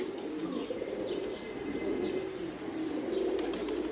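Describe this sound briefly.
A flock of domestic pigeons cooing together, many low coos overlapping into one continuous chorus, with faint short chirps and ticks above it.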